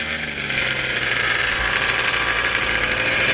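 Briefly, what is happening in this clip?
A racing snowmobile's two-stroke engine running hard at high revs.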